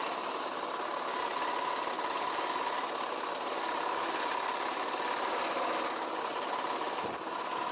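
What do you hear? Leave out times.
Small petrol engine of a walk-behind power pesticide sprayer running steadily while spraying.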